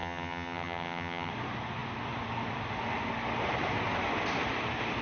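Toyo Rapid Railway 2000 series electric train running at speed, heard from inside the passenger car: a steady rumble and rush of wheels on rail with faint steady tones underneath. It swells slightly about four seconds in, with a brief high hiss.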